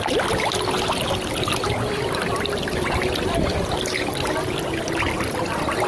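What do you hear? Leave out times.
Water trickling and splashing where a dense shoal of fish is churning at the surface, over a faint steady hum.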